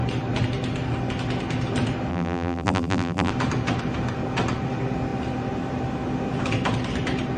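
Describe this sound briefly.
Typing on a computer keyboard in uneven bursts of rapid key clicks with short pauses between, over a steady low hum.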